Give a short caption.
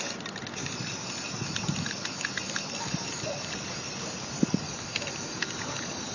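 Aerosol spray-paint can hissing in long steady bursts as paint is sprayed onto a board.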